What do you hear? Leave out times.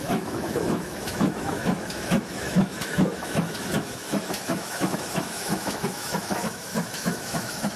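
GWR 5600 class 0-6-2 tank engine No. 5643 getting under way: a steady hiss of steam.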